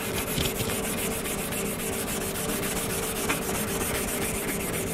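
A solvent-wetted abrasive scuff pad scrubs back and forth over a cold-rolled steel strip in quick, even strokes, making a steady rasping rub. It is cleaning mill oil off the metal before TIG welding.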